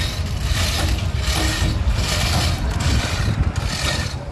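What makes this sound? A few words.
footsteps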